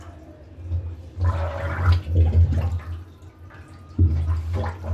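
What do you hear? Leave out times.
Rubber cup plunger pumped repeatedly over a blocked kitchen sink drain in standing water.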